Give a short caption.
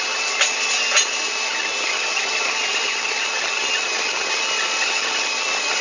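Pulsed MIG welding arc on 3-inch schedule 40 steel pipe from a Fronius welder: a steady buzzing hiss with a few sharp crackles of spatter.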